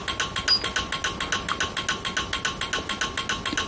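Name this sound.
switching relay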